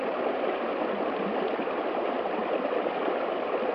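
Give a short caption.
Shallow stream running fast over rocks and a small drop: a steady, even rush of water with no let-up.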